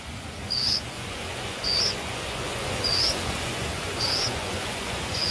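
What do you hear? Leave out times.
An insect chirping.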